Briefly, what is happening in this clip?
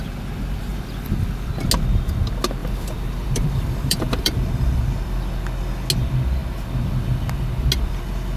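GMC Sierra pickup engine idling, heard from inside the cab as a steady low rumble.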